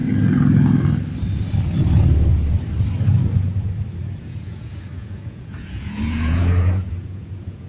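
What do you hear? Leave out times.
A column of heavy cruiser motorcycles riding past one after another at low speed, their engines rumbling, swelling five or so times as individual bikes pass close.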